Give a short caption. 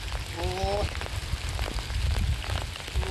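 Steady rain falling on a tarp roof and stony ground, over a low rumble.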